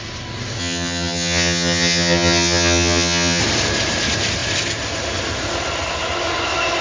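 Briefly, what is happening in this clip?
An Amtrak Coast Starlight passenger train runs past on the coast line.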